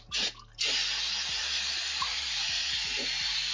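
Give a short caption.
Aerosol can of brake parts cleaner spraying with a loud hiss, first in a series of short bursts.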